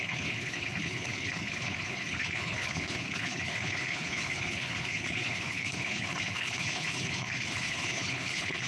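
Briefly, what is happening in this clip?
Pieces of shark frying in hot oil in a wok: a steady crackling sizzle that grows slightly louder.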